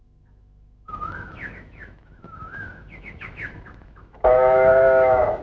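Birds chirping with short rising and falling whistles for a few seconds. Near the end a calf moos once, loudly, for about a second.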